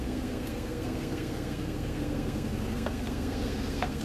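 A steady low hum, with a few faint, short clicks as a screw is turned by hand to fasten a small circuit board onto its mounting standoffs.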